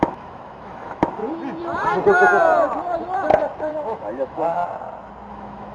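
Sharp pops of a baseball smacking into a leather glove, two about a second apart near the start and another a little past the middle, then players shouting and calling out on the field.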